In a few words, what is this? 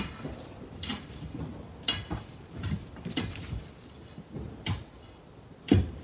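tool striking rock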